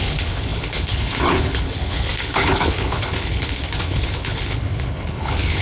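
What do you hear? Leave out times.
Sliced paprika and green peppers sizzling as they are stir-fried with miso in a frying pan, with a steady frying hiss and repeated scrapes and taps of the spatula against the pan.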